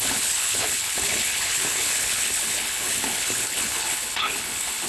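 Ground spice paste sizzling in oil in an aluminium wok while a spatula stirs and scrapes through it, with one short clink about four and a half seconds in.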